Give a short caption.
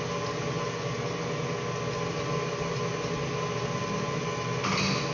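Stand mixer running with a steady motor hum while mixing batter.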